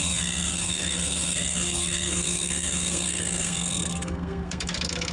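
Hand-cranked trolling winch being turned: a steady whirr of the spool, then a fast run of ratchet clicks from the pawl near the end. A steady low hum runs underneath.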